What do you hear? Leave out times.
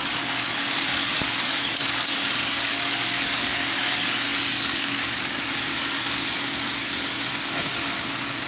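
HO scale model train running around the layout: a steady hissing whir that slowly fades and swells, with a few sharp clicks.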